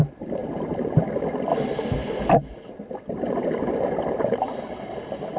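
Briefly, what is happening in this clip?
Scuba regulator breathing underwater.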